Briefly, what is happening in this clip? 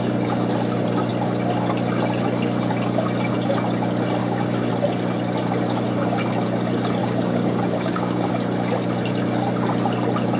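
Aquarium water trickling and splashing steadily, over a steady low hum.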